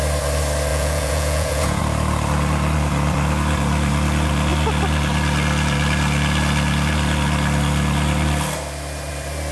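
Ferrari 458 Spider's 4.5-litre naturally aspirated V8 idling steadily. It gets louder about one and a half seconds in and drops back down near the end.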